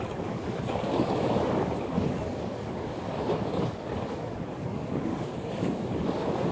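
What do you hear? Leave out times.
Ocean surf breaking in a strong windstorm, with wind blowing across the microphone.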